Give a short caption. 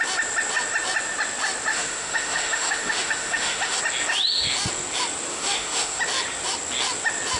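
Pileated woodpeckers calling.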